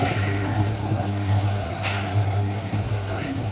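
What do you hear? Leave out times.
Homemade mini cement mixer, a blue plastic drum turned by an electric motor on a steel stand, running with a steady low hum and rumble and a few sharp clicks.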